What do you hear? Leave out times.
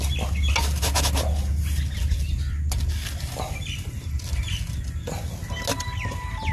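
Scattered light metallic taps and clicks from handling and working a slotted steel tube-well filter pipe at its welded joint, over a steady low rumble.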